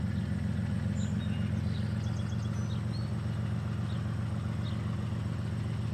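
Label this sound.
diesel locomotive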